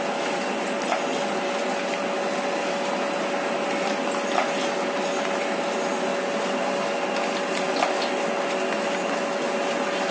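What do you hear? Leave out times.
Single-die paper plate making machine with a 12-inch die running.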